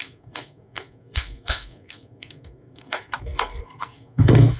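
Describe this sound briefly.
Small plastic Lego bricks clicking and clattering as they are handled and snapped together, with a few louder knocks spread through.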